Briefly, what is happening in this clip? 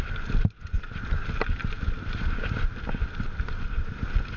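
Mountain bike ridden fast over a rough dirt single-track trail, heard from a chest-mounted camera: wind buffeting the microphone over the rumble and rattle of tyres and frame on uneven ground, with a steady high whine underneath.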